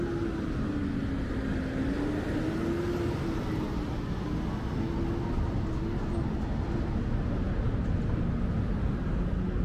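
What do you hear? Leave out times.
City street traffic: a steady wash of passing cars and buses.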